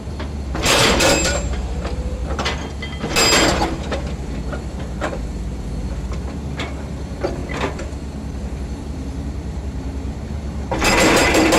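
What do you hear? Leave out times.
Hydraulic breaker on a Volvo EC210D excavator hammering concrete pile offcuts with a rapid stream of blows.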